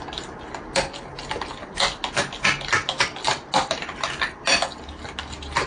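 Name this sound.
spoon and bowl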